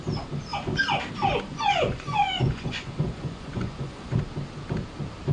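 A dog whining: about a second in, a quick string of short whimpers, each falling in pitch, over a faint low tapping that keeps repeating.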